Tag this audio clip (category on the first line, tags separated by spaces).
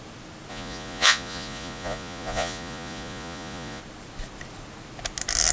Sound effects > Objects / House appliances
Antique Analog Film Camera 35mm